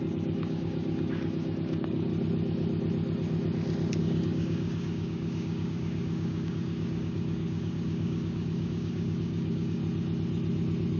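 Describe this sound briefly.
2011 Subaru Impreza WRX STI sedan's turbocharged 2.5-litre flat-four idling steadily through Nameless axle-back muffler deletes, the rest of the exhaust piping stock. A deep, rich exhaust rumble from the tips.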